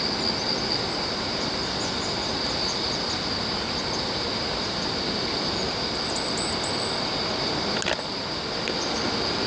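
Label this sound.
insect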